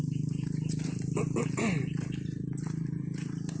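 A motor running steadily with a low, even hum. A brief voice sounds about one and a half seconds in.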